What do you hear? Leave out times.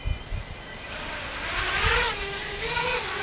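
Small quadcopter's brushless motors and propellers.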